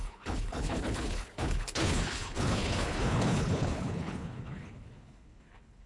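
Rapid automatic gunfire from a submachine gun in quick bursts for about two seconds. Then comes a sudden loud blast with a low rumble that dies away over the next few seconds.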